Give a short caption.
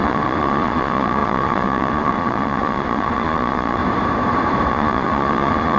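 Aprilia SR 150 scooter's single-cylinder engine running at cruising speed, mixed with steady wind and road noise.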